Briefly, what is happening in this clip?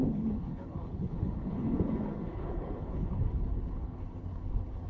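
Chairlift riding up the line: a steady low rumble of the lift, with wind on the microphone.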